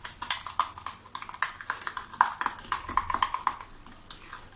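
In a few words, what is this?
spoon stirring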